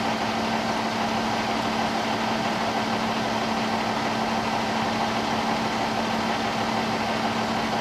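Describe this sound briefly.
Diesel fire engine idling steadily at a standstill: a constant engine hum with a steady low drone that does not change.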